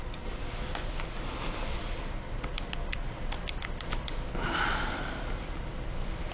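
Keys being pressed on a handheld calculator: a run of sharp, short clicks, most of them bunched between about three and four seconds in, with a sniff about five seconds in.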